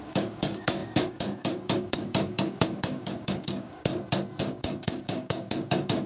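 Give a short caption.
Chipping hammer knocking slag off fresh arc-weld beads on a steel plate.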